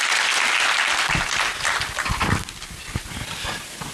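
Audience clapping after a speech ends, a dense patter of hand claps that dies away about three seconds in. A few low bumps on the microphone come through near the middle.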